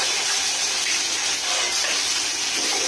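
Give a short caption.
Pieces of tilapia sizzling in hot oil in a kadai, the hiss slowly fading.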